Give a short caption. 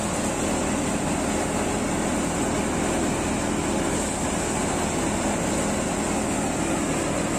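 Prachi paddy thresher running steadily while threshing paddy: a dense, even machine noise with a low hum that does not change.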